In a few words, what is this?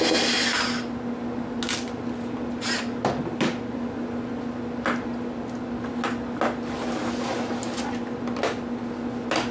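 electric screwdriver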